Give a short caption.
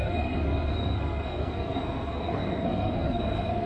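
Passenger train running on the rails, its wheels and coaches making a steady rumble and clatter.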